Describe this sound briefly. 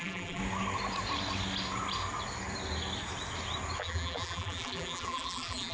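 Outdoor ambience.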